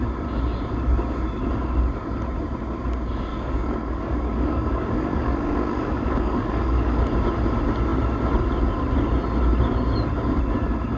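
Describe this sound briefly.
Sport motorcycle being ridden, heard from a camera mounted on the bike: the engine runs under steady riding load.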